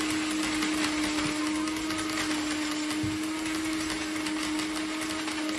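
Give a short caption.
SilverCrest blender motor running steadily while crushing ice cubes.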